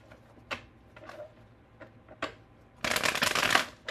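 A deck of tarot cards being shuffled by hand: a few soft taps and slides of cards, then a loud rapid flutter of cards about three seconds in that lasts about a second.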